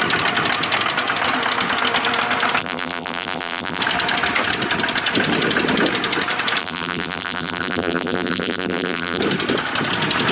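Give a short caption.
Single-cylinder diesel engines of two-wheel hand tractors pulling loaded trailers, chugging steadily with a fast, even knock.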